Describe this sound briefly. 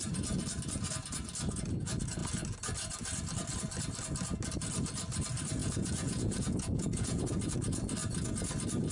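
Corded electric power tool spinning a cleaning tool inside a chrome motorcycle exhaust pipe, scouring the inside of the pipe clean.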